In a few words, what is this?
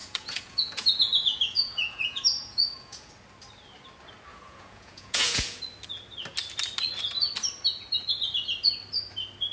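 air rifle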